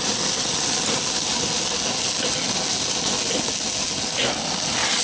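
Meat searing on a grate directly over flaming charcoal, sizzling steadily, with a few sharp pops and crackles.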